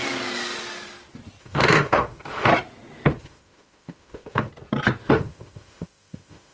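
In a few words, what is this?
circular saw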